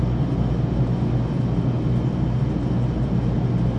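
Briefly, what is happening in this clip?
A steady low hum with an even hiss, from a motor or fan running continuously.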